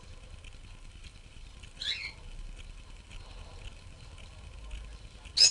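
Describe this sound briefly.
Rosy-faced lovebirds giving short, shrill chirps.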